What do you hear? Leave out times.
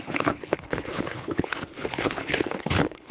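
Continuous rustling and crinkling with many small clicks and knocks, as of things being rummaged through and handled close by.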